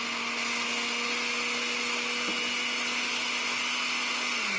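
Countertop blender running steadily on high with its loaded jar of pesto ingredients. Just before the end it is switched off and the motor winds down in pitch. The thick mixture is not turning over in the jar.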